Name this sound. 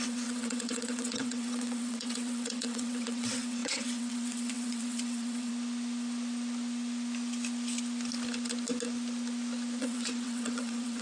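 wrench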